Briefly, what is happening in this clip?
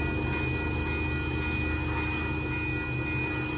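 A Union Pacific coal train with its rear SD70AH locomotive pulling away: a steady low rumble of diesel engine and rolling wheels.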